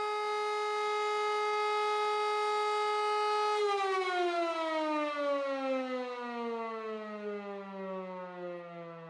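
German fire-brigade alarm siren holding one steady, loud wailing tone, then about three and a half seconds in beginning to wind down, its pitch sliding slowly lower as it fades.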